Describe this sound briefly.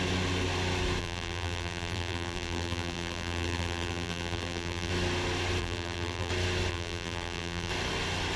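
Airboat's engine and caged rear propeller running at speed, a loud, steady drone with a strong low hum.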